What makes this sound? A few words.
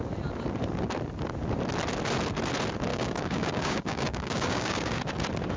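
wind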